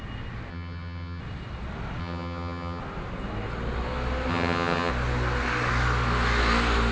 At the intersection, Traffic Sound, Through different shops and homes
Please turn up the volume
Binaural recordings, Zoom H4n+ Soundman OKM II
Zhongshan District, Taipei City, Taiwan, 17 February 2014, 16:20